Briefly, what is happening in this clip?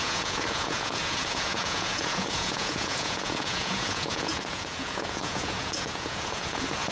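Steady hiss of rain falling, mixed with food frying in an iron karai, and scattered clicks and scrapes of a metal spatula stirring potatoes and chicken in the pan.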